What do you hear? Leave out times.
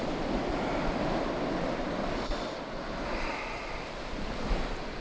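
Waves breaking and washing up the beach in a continuous rushing surge that swells and fades, with wind buffeting the microphone.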